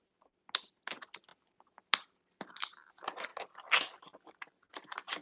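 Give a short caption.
Cardboard box and packaging being handled and opened.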